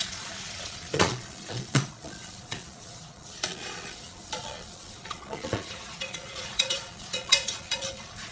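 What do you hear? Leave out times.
Spatula scraping and knocking against a nonstick frying pan as cooked salmon and shimeji mushrooms are scooped out onto a plate: irregular clinks and scrapes, a few louder knocks.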